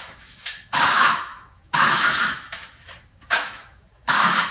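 A wide steel taping knife drawn lightly across a textured ceiling, scraping through skip trowel joint compound mixed with sand. About five strokes, roughly one a second.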